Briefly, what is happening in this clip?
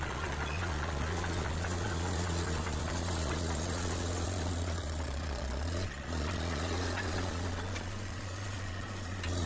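Diesel engine of a Komatsu D20P crawler bulldozer running under changing load.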